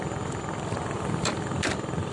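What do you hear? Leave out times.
Handling noise as a caught giant freshwater prawn is unhooked.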